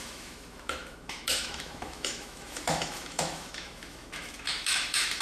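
Socket wrench on a long extension working a transmission-to-engine bolt: irregular sharp metallic clicks and clinks, a few coming close together about four and a half seconds in.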